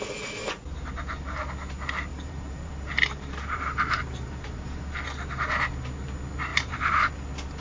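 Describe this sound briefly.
Pen-style mini electric screwdriver driving the small screws of a miniature engine's metal cover, running in short spells with brief pauses between.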